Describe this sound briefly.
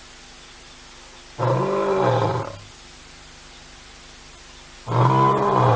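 Young male lion roaring, about eight roars in a row.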